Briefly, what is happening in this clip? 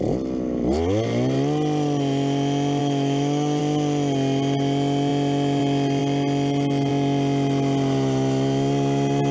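Gas-powered ice auger engine revving up to full throttle and drilling through lake ice. It runs high and steady with slight dips in pitch as the bit bites.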